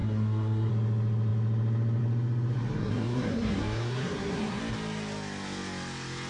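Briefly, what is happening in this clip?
Pickup truck engine heard from inside the cab with the window open: it runs steadily.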